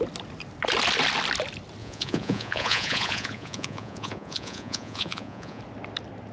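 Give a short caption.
A hooked bluefish thrashing at the surface beside a canoe.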